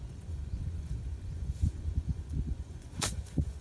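A golf club strikes a golf ball once, a single sharp crack about three seconds in.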